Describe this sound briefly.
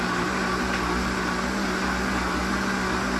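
Red Britânia electric blender running steadily, its motor blending a pale, creamy mixture in the plastic jar.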